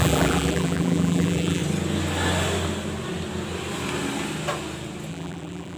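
Steady low rumble of a motor vehicle engine running nearby, loudest at first and fading toward the end. A single sharp click about four and a half seconds in as an electrical plug is pushed into a power strip.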